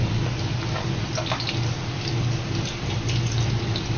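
Breaded chicken-and-potato cutlets deep-frying in hot oil: a steady sizzle with scattered small pops, the second side cooking after being turned. A low steady hum runs underneath.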